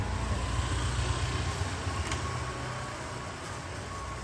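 Low rumble of street traffic with a light hiss, easing off about three and a half seconds in; a single light click about two seconds in.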